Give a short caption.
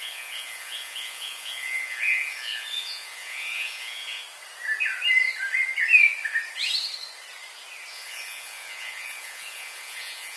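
Small birds chirping and calling in quick, overlapping phrases, busiest in a few clusters, over a steady faint hiss.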